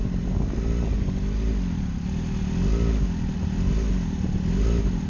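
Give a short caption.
Honda CBR600F4i inline-four engine running under throttle while the bike is held in a wheelie. Its pitch swells up and down over and over.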